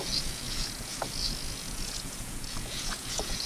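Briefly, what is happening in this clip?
Small waves lapping and slapping against a plastic kayak hull, with irregular plops and clicks, over a steady low rumble of wind on the microphone.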